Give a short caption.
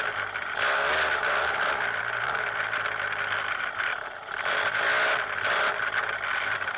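KTM 200 EXC 200cc two-stroke enduro engine being ridden hard along a dirt trail, the revs rising and falling as the throttle is opened and closed.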